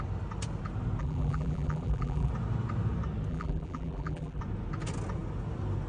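Truck's diesel engine running, heard from inside the cab as a steady low rumble, with the turn-signal relay clicking evenly about three times a second for a left turn.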